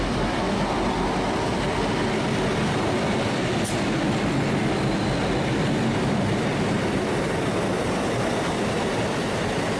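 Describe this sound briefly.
A V/Line N-class diesel locomotive and its passenger carriages passing at speed.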